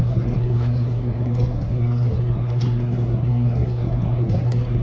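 A steady low hum under faint, small wet mouth sounds and a few soft clicks: snack chewing and a child sipping a drink from a glass jar mug.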